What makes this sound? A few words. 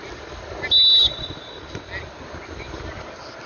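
whistle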